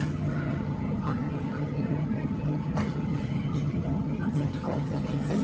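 Interior of an S-Bahn commuter train standing at a platform: a steady low hum from the train's onboard equipment, with a faint steady tone, scattered light clicks and knocks, and faint voices.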